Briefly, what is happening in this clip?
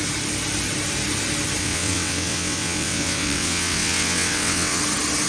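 A shredding machine running steadily while it discharges shredded flakes.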